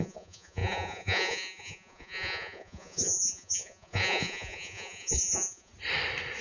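Baby serval kittens giving short high-pitched chirping mews, a handful of separate calls, with brief soft snuffling and rustling sounds between them as a dog nuzzles them.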